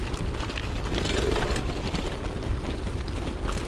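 Wind buffeting an action camera's microphone during a bicycle ride, a steady low rumble mixed with rolling noise and scattered light ticks and rattles.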